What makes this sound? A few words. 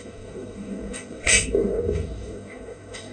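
finger snap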